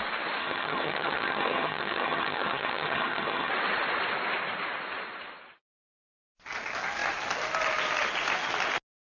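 A crowd applauding for about six seconds and fading out, then after a short gap a second, briefer burst of crowd noise that stops abruptly.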